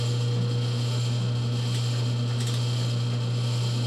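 Delta Rockwell 7-inch metal shaper running with a steady hum, with a few faint clicks from the feed mechanism about halfway through. The feed's new pawl is not yet engaging properly.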